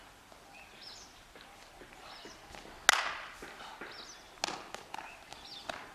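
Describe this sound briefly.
Sharp slaps, snaps and stamps from a Shaolin fist form.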